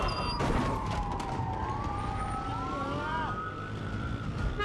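Police car siren wailing in slow sweeps, its pitch falling and then rising again, over a bed of engine noise. A brief loud sound comes near the end.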